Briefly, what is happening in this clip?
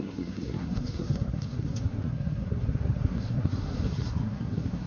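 Falcon 9 first stage's nine Merlin engines heard from the ground during ascent: a low, steady rumble with a fine crackle.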